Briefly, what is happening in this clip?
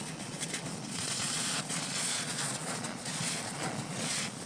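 Hands crushing dry clumps of black sand, with gritty crunching and the hiss of loose sand pouring through the fingers in repeated bursts.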